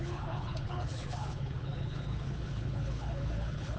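Busy market ambience: indistinct voices of vendors and shoppers over a steady low rumble, with a brief clatter about a second in.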